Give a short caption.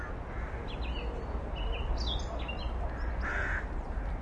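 Rooks cawing with harsh, repeated calls.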